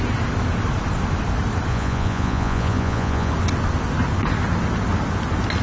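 Steady low rumble of wind on the microphone, with a handful of small sharp clicks of the camera being handled from about three and a half seconds in.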